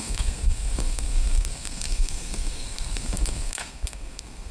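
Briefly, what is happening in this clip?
Split-log wood fire crackling, with sharp pops and snaps at irregular intervals over a faint low rumble.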